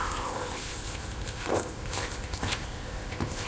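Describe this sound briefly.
A spatula stirring a thick mash of tapioca and chicken curry in a nonstick kadai, with faint sizzling as the mixture heats through.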